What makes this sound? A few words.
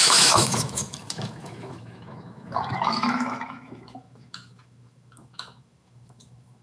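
water tap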